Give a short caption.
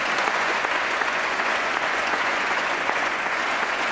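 Applause from a large seated audience, many people clapping at once at a steady level.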